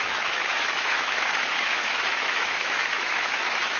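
Studio audience applauding: dense, steady clapping from a large crowd.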